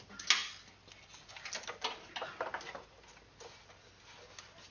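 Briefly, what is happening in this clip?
Ignition wiring harness wires and connectors being worked behind an engine's intake manifold, giving scattered irregular clicks and clinks of plastic and metal as they are pushed and fed through. A low steady hum runs underneath.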